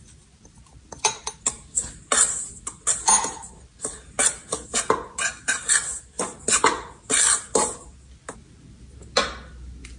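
A small metal utensil faintly clinking and scraping against a stainless steel stand-mixer bowl as dry ingredients are stirred by hand. A quick run of light taps and scrapes lasts several seconds, then come two single knocks near the end.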